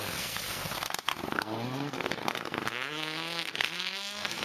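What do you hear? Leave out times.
Rally car engine revving hard through a gravel hairpin, its pitch dropping and climbing several times as it shifts and accelerates.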